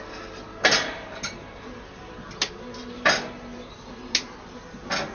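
Sharp metal clinks and knocks, about six spread over a few seconds, as things are handled inside the bowl of a small kettle barbecue.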